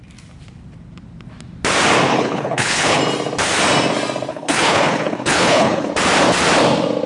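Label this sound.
pistol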